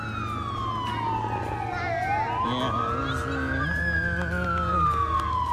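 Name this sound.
siren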